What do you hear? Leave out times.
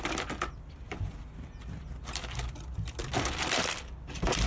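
Great tit flapping and scrabbling inside a closed plastic-bottle trap, its wings and feet striking the thin plastic in irregular crinkling bursts with short pauses between.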